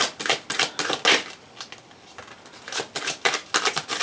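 A deck of tarot cards being handled: shuffled in the hands and dealt onto a cloth-covered table, making quick runs of sharp card clicks. The clicks ease off about halfway through, then pick up again near the end.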